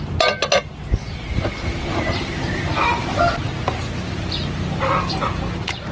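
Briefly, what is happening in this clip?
Chickens clucking in the background over a low steady bubbling haze, with sharp clacks of metal kitchen tongs.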